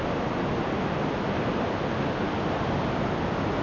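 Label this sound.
ambient noise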